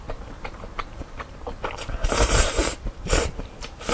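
Someone slurping stir-fried instant noodles: two long, loud slurps, the first about one and a half seconds in and the second near the end, with small wet chewing clicks between them.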